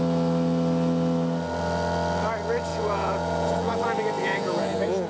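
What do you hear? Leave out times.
A skiff's outboard motor running under way at a steady pitch.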